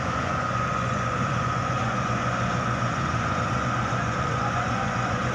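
Diesel engines of two tractors, one a Ford 4600, running steadily under heavy load as they pull a loaded sugarcane trolley.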